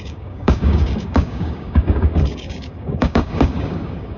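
Fireworks display: sharp bangs of aerial shells bursting, about six in all, with a quick run of three a little past three seconds in. Crackling comes between the bangs.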